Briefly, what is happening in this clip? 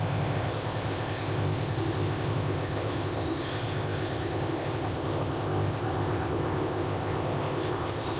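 Metra diesel locomotive's engine running with a steady drone as the commuter train moves along the platform track and draws away.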